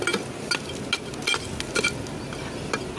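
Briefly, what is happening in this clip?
A long metal digging bar striking and prying into a crumbly rock face.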